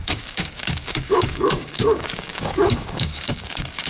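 Ice cracking and snapping off frozen chicken wire as a PVC pipe is knocked through it: a rapid series of sharp cracks and clinks, with a few short animal calls in between.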